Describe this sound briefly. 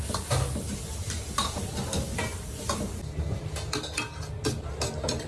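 Stir-frying in steel woks: a metal ladle repeatedly scrapes and clanks against the pans over the sizzle of food frying, with a steady low rumble beneath.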